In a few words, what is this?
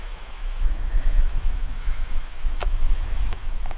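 wind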